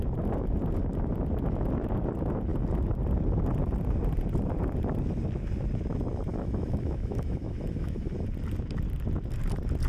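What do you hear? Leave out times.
Steady wind rumble on the microphone while riding along a trail.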